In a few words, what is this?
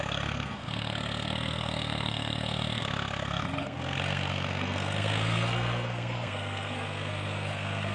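tractor engine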